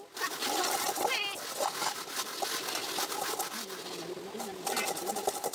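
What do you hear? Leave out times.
Metal cooking pots being scoured by hand with gritty sand, a dense, rapid scraping that stops briefly a couple of times, with voices chatting alongside.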